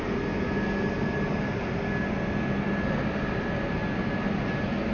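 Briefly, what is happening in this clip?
Textile-tape rewinder running continuously, a steady machine hum and whir as the tape is drawn over its rollers and guide pulleys.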